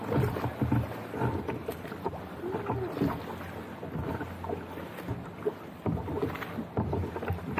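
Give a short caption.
Choppy bay water slapping and sloshing irregularly against a fishing kayak's hull, with wind buffeting the microphone.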